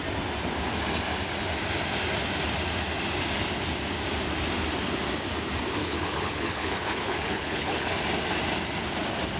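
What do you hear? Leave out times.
Freight cars of a Union Pacific mixed freight train rolling past: a steady heavy rumble and rattle of steel wheels on the rails.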